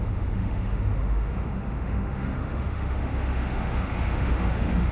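Truck's diesel engine running as the truck drives past close by, growing a little louder about four seconds in.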